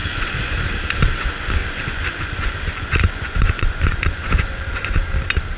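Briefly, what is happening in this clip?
Wind rumbling on an action camera's microphone over steady city street noise.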